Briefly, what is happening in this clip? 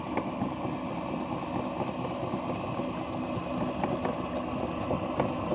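Metal meat grinder grinding bar soap: a steady, loud rasping and grinding as the auger forces the soap through the cutting plate.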